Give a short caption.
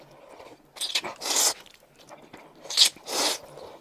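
Close-up eating sounds.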